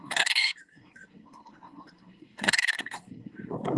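Two short, high-pitched yelping barks from a small dog, about two seconds apart.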